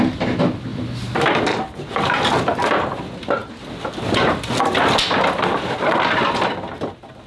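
Scrap wooden boards clattering and knocking against each other as they are shifted and pulled from a pile: a run of irregular knocks and scrapes.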